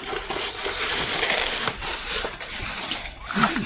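Crinkling and rustling of a rolled diamond-painting canvas sheet and its protective film as it is handled, peeled and unrolled, with many small crackles throughout.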